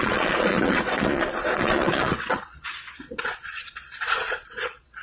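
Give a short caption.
Paper packet of slate pencils rustling and crinkling as it is handled and opened, with scattered light clicks of slate pencils dropping onto a pile of slate pencils.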